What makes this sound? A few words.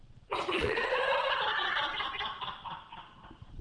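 voice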